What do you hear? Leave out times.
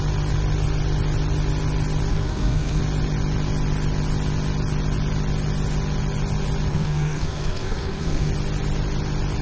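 Steady hiss and hum with no distinct events, the blank-track noise of a silent archive newsreel transfer.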